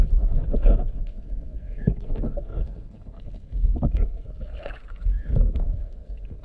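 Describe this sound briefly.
Water sloshing and gurgling around a spearfisher's camera.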